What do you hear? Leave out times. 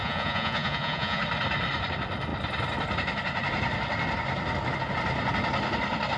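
Caterpillar crawler bulldozer's diesel engine running steadily under load as it works sand, with the clatter of its steel tracks.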